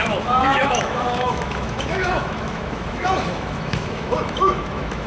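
A football being kicked on an outdoor hard court: a few sharp thuds, the loudest near the end. Players' and onlookers' voices call out throughout.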